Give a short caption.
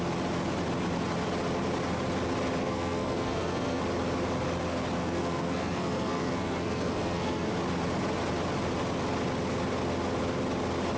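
Cessna 150H's Continental O-200 four-cylinder engine and propeller running steadily in flight, heard inside the cabin as a loud, even drone that holds one pitch throughout.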